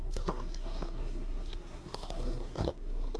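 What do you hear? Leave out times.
Mouthfuls of shaved ice crunched and chewed, a dense run of irregular crackly crunches, over a steady low hum.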